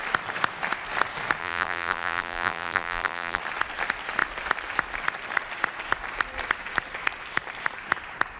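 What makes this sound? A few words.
crowd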